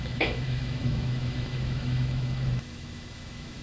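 A steady low mechanical hum that drops away about three seconds in. A single brief rising sound comes about half a second in.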